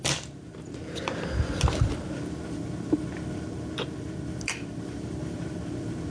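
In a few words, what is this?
object handling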